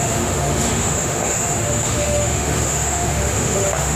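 Steady high-pitched insect trill over a low rumble of background noise, with one sharp click near the end.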